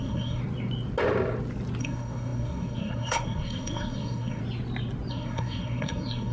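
A sharp clink of kitchenware about half a second in, with a brief ring, and a lighter click about two seconds later, as custard is poured from a saucepan into ceramic ramekins. Small birds chirp throughout over a low steady hum.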